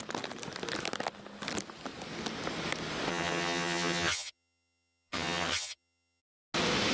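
Handling noise from a handheld phone camera being moved: a run of sharp knocks and rustles, then a steady noisy hiss that slowly grows louder. The sound cuts out to dead silence twice near the end, each time for under a second.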